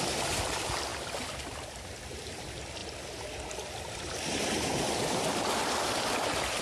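Small sea waves washing and splashing against shoreline rocks, swelling louder twice, near the start and again about four and a half seconds in.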